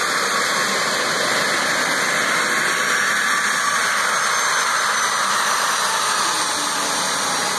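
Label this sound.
jet engine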